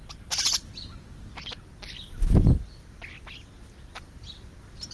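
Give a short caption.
Juvenile European starlings chirping and squawking at a feeding pile.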